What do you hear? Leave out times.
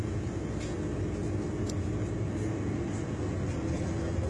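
Water taxi's engine running steadily underway: a loud, even low hum with a faint steady tone through it.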